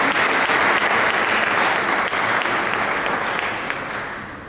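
Audience applauding, the clapping steady at first and dying away over the last second or so.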